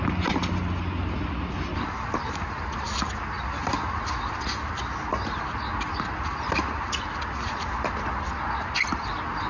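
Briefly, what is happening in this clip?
Tennis ball being struck by racquets and bouncing on a hard court in a groundstroke rally.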